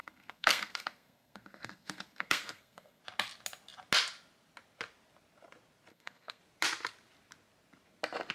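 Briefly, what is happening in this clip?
Cardboard and plastic toy packaging being handled and opened: irregular crinkling, scraping and sharp clicks, with scissors snipping the plastic ties that hold a doll in its box.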